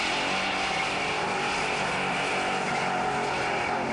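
Car engine running steadily under load while the car drifts, with its tyres skidding on the pavement.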